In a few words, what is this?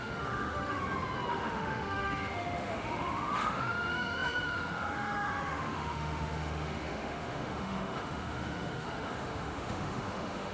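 siren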